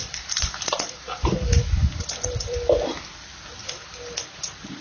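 Sliced onions frying in oil in a karahi, giving scattered small crackles and ticks, with a few soft knocks in the first two seconds.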